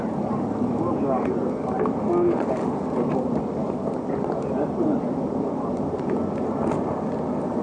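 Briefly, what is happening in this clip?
Indistinct chatter of several voices in a busy room.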